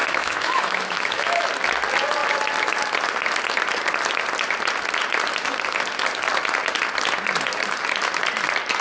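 Theatre audience applauding steadily, with a few voices whooping briefly about one and a half seconds in.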